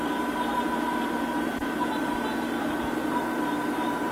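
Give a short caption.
Steady hiss and hum with a few faint, unchanging tones under it; no distinct event.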